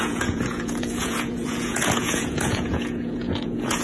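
Dry chunks of red clay crunching and crumbling between gloved fingers inside a plastic bag, with the bag crinkling; irregular crackles, a few sharper snaps about halfway through.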